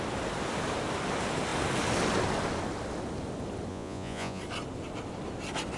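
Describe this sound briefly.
Ocean surf washing onto a beach.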